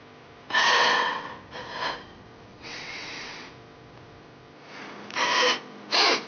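A woman crying: a string of about six gasping, shaky breaths and sniffles with short pauses between them.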